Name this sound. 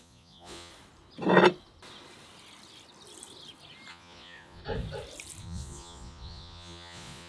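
pouring water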